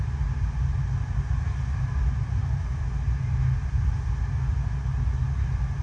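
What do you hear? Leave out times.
Steady low rumble of water rushing up an artificial sheet-wave ramp, driven by the ride's pumps.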